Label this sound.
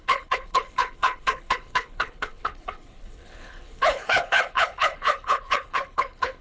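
laughter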